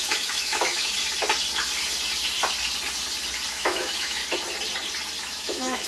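Steady sizzling hiss from a pan on the stove, with about half a dozen sharp clicks of a knife tapping and scraping chopped tomatoes and peppers off a wooden cutting board.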